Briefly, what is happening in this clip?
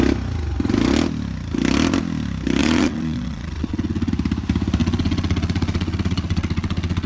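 Custom-built Suzuki 250 cc scrambler motorcycle idling through its aftermarket under-seat exhaust.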